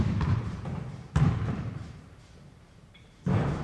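Heavy thuds: one at the start, another about one and a half seconds in, and a third near the end, each dying away over about a second.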